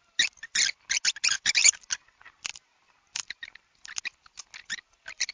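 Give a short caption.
A pen scratching across a wooden block in short, irregular strokes as layout lines are drawn along a steel square, with a few small clicks between the strokes.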